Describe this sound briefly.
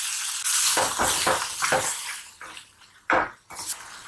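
Food sizzling in a hot frying pan.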